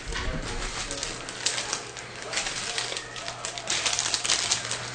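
Trading-card packs and cards being handled by hand: faint, irregular crinkling and rustling of pack wrappers and card stock.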